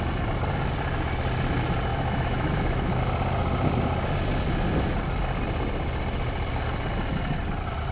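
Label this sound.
motorcycle engine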